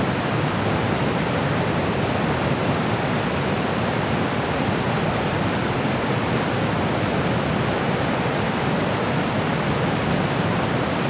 After a night of rains a previously dry river begins flowing heavily.
Recorded with a Zoom H5
11 April 2022, 10:58